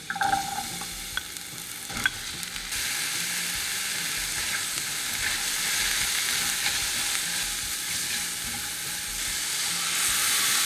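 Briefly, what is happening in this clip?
A kitchen utensil working in a bowl or pan.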